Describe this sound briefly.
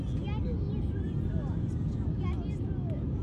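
Steady low cabin noise of an Airbus A320 on approach, engines and airflow heard from inside the passenger cabin, with passengers talking indistinctly over it.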